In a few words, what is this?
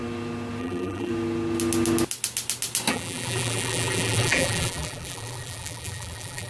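microwave oven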